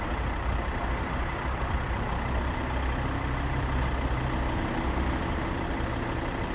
Kidričeva, Nova Gorica, Slovenia - Sound of car's engine
Siting on a bench near the road recording the engine of a car parked nearby.